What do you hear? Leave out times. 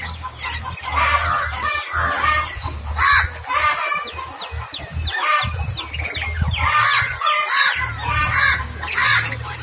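A flock of caged budgerigars chirping and chattering, many short quick calls overlapping.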